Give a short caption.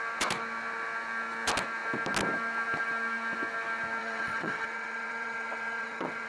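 Pneumatic staple gun firing staples through seat vinyl into a plastic dirt bike seat base: about nine sharp shots, some single and some in quick groups of two or three, over a steady hum.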